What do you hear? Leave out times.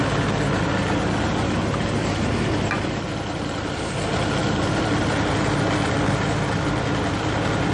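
Forge blower motor humming steadily.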